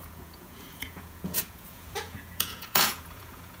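A few faint, scattered clicks and taps from small metal extruder parts being handled, over a low steady hum.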